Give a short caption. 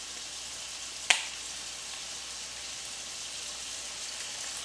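Ground beef sizzling steadily as it browns in a skillet.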